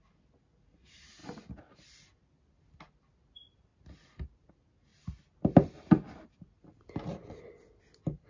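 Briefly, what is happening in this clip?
Small objects being handled: scattered light taps and knocks with a few short rustles.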